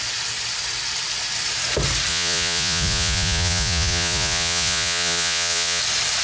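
Hamburger patties of ground beef sizzling steadily in a frying pan, just starting to cook. One sharp click sounds about two seconds in.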